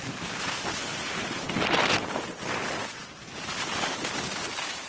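Wind buffeting the camera's microphone as the skier goes fast downhill, a steady rushing noise that swells to a louder gust about two seconds in.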